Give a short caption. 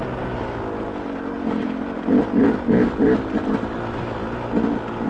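Two-stroke dirt bike engine running at low speed.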